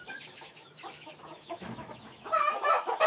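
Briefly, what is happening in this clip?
Chickens clucking and calling over and over.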